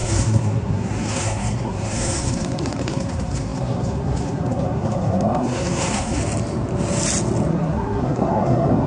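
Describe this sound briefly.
Fallen leaves rustling in short bursts under footsteps on a leaf-covered sidewalk, over a steady engine hum that slowly falls in pitch.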